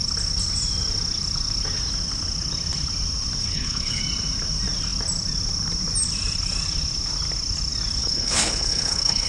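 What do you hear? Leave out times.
Steady, high-pitched, unbroken drone of insects, with a few faint bird chirps.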